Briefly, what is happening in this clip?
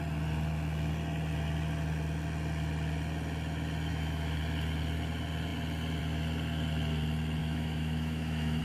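Farm tractor engine running steadily as it works a rotavator through the field, a constant low hum.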